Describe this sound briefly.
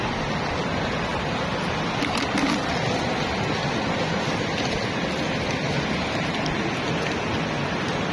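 Steady watery hiss.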